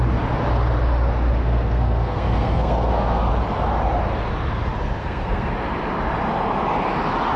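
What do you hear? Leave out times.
Outdoor vehicle noise.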